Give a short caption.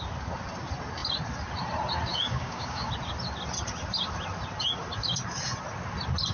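Small birds chirping on and off over a low steady rumble.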